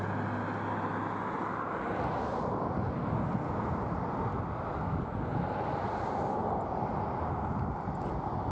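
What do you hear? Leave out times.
Outdoor road traffic noise.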